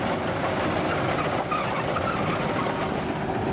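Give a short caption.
Maxxi Bimo tracked rice combine harvester running steadily under load as it cuts and threshes lodged rice, with engine and machinery noise and a faint steady hum through it.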